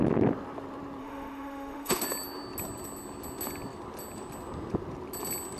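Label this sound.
wind noise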